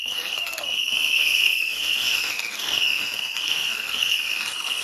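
Whistling firework cake firing a rapid run of shrill whistles, about two a second, each falling slightly in pitch and overlapping the next, with sharp cracks scattered among them.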